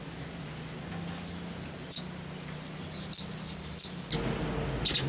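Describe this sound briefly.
Male olive-backed sunbird singing.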